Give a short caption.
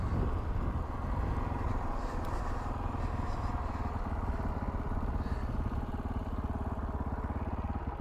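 KTM 525 XC quad's single-cylinder four-stroke engine.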